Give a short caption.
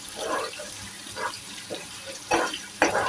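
Chopped onions, tomatoes and slit green chillies sizzling in hot oil in a frying pan, the tempering for dal. A metal ladle stirs and scrapes against the pan in frequent, irregular sharp clicks.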